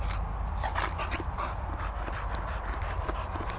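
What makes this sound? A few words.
dog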